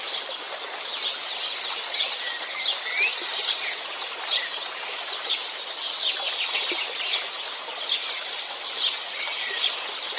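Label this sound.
birds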